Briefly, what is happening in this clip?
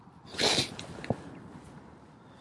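A man's nasal breathing.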